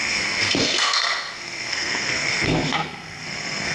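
Glass lid being set on a metal cooking pot: a couple of light clinks about a second in, then a heavier knock just under three seconds in as it settles, over a steady hiss.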